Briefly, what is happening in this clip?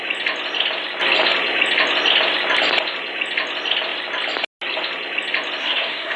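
Steady trickle and splash of running water in an aquarium.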